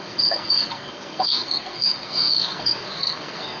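Small bird chirping: a run of short, high chirps, about two a second, over a faint steady hiss.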